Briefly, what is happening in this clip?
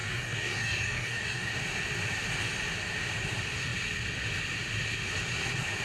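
Motorcycle cruising at a steady speed: a constant engine drone under wind and road noise, with no change in pitch or level.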